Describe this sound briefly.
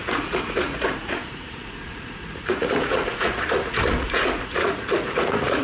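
Wet mouth sounds of whisky being tasted.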